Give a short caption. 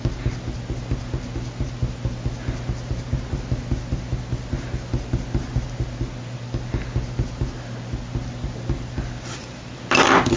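Coloured pencil in a pencil extender making short, quick shading strokes on drawing paper.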